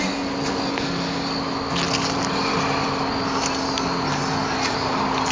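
Insects chirping steadily over a low steady hum, with scattered light clicks and the rustle of footsteps through grass and fallen leaves, the rustling growing in the second half.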